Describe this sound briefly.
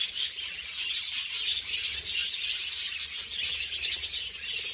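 A large flock of budgerigars (parakeets) chattering and warbling continuously, a dense mass of overlapping chirps.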